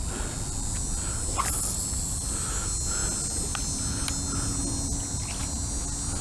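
Wind rumbling on the microphone, with a steady high insect buzz above it and a few faint ticks. A low steady hum comes in about halfway through.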